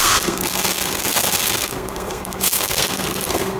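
Clear plastic packaging bag crinkling as hands open it and slide a graphics-card back plate out, in a few bursts of rustling, the loudest just after the start.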